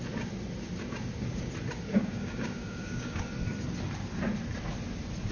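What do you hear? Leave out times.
DGM folder gluer running in production: a steady whir and hiss of belts and rollers.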